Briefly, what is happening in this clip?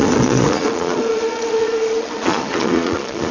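Liebherr R 930 crawler excavator working.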